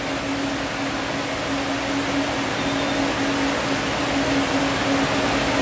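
Steady background hiss with a constant low hum: room tone.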